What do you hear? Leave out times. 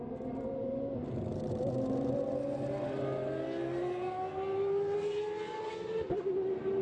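Group C prototype race car engine under acceleration, coming closer and getting louder, its note climbing steadily in pitch.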